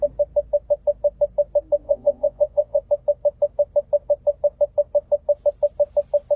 Sound effects > Other mechanisms, engines, machines
car-perimeterbeeps
Car vehicle engine starting with extra door opening beep indicator.